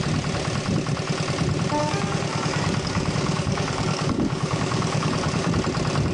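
Vintage stationary engine running steadily at idle, a fast, even train of firing beats.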